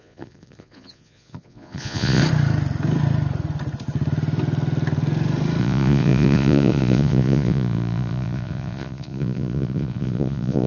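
Motorcycle engine that comes in suddenly about one and a half seconds in, after a few faint clicks, and then keeps running steadily as the bike rides along.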